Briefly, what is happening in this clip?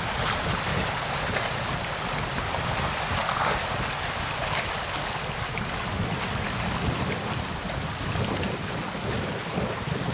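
Steady wind buffeting the microphone over a continuous wash of water, with a low rumble underneath.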